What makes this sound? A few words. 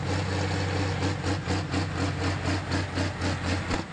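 tractor engine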